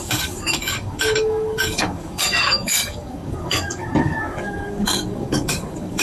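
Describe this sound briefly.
Spoons and forks clinking and scraping against plates as people eat: a scattering of short, sharp clicks.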